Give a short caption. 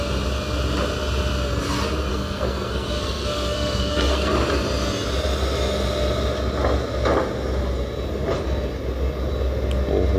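Sumitomo hydraulic excavator's diesel engine running with a steady low drone as the machine lifts and swings a bucket of mud.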